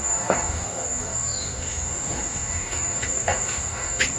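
Insects keeping up a steady high-pitched buzz, with a few faint taps.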